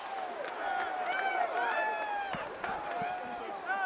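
Several men shouting and whooping in celebration over stadium crowd noise, their drawn-out yells overlapping, with a few sharp smacks about two and a half seconds in.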